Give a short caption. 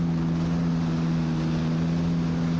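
RC model airplane's nose-mounted engine and propeller running in flight, heard from an onboard camera as a steady buzzing drone over wind rush.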